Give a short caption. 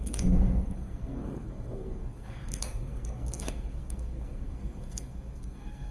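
Scattered light taps, clicks and paper rustles of card-making pieces being handled on a wooden table, with a few louder knocks.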